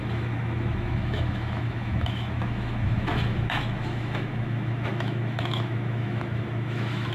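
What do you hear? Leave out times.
A metal spoon scooping powdered sugar over cookies on a ceramic plate, with a few light clicks of spoon on plate.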